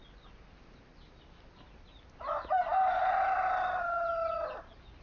Harmony farm, Choma, Zambia - midday sounds around the farm
heavy mid-day breeze in the large trees... and farm life in motion...
12 July 2016, 13:20